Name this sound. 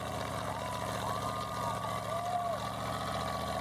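truck engine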